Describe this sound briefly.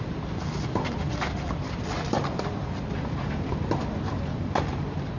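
Tennis ball struck by rackets in a clay-court rally.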